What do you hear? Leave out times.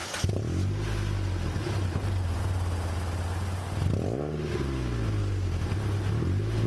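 Mitsubishi Lancer engine started through its exhaust.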